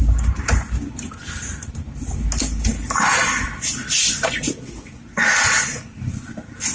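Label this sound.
screwdriver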